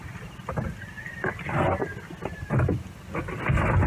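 Water sloshing around a small boat in shallow water, with irregular knocks and thumps, the loudest about three and a half seconds in.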